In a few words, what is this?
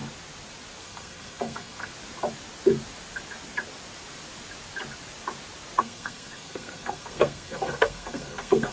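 clicks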